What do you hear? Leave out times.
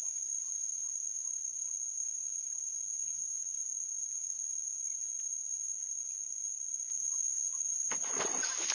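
Insects chirping in a steady high-pitched drone throughout.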